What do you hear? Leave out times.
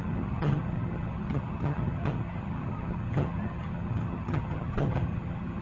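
Hands slapping and pressing a large mass of bread dough on a stainless steel table: about a dozen irregular sharp slaps and knocks, over a steady mechanical hum.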